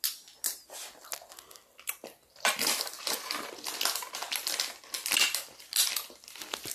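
Metal fork scraping and tapping on a plastic divided food tray while eating, with scattered clicks and rustles and a couple of sharper clicks near the end.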